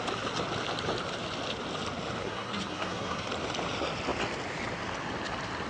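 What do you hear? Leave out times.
Water splashing and lapping against a kayak's hull as it is paddled, with small drips and splashes scattered through.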